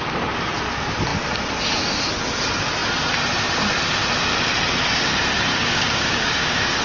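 Jeep Wrangler running as it rolls slowly over the hinge, a steady even engine-and-tyre noise with no distinct impacts.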